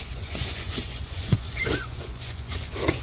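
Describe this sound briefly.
Scattered light clicks and knocks of hands working on ignition coil packs in a car's engine bay.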